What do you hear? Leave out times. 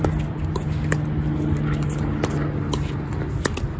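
Pickleball paddles striking the plastic ball: sharp pops at irregular intervals.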